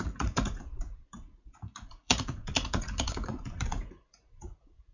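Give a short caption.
Typing on a computer keyboard.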